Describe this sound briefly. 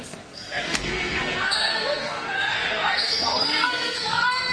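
Basketball game in a gymnasium: a ball bouncing on the hardwood court, many short high sneaker squeaks, and players and spectators calling out, all echoing in the hall.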